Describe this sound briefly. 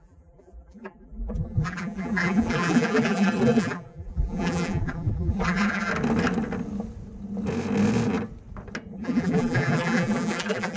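5-inch gauge Whitcomb miniature locomotive running along the garden-railway track, its drive and gears whirring with a rattle of wheels on rail.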